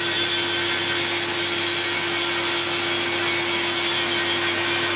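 Sliding table saw with an 80-tooth blade running steadily with an even hum while a panel is fed along its sliding carriage for a light trim cut.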